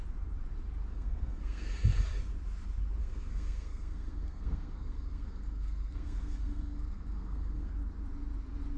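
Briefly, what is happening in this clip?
Low, steady rumble of workshop room noise.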